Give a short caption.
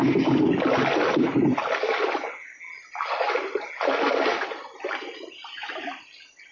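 Water splashing and sloshing as a person wades on foot through a shallow river.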